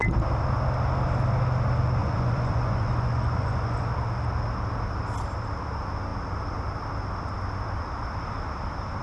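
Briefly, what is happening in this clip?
A quick cluster of knocks and clatter from the camera being handled and set down.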